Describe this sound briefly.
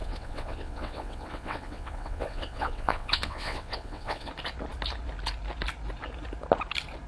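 Close-miked eating sounds of a person chewing mouthfuls of rice and pork belly, with many short wet clicks and smacks throughout over a steady low hum.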